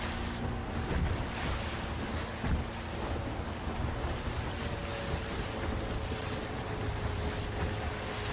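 Tohatsu 9.8 hp two-stroke outboard running steadily under power through whitewater rapids, over loud rushing water and wind buffeting the microphone. Two short thumps about one and two and a half seconds in.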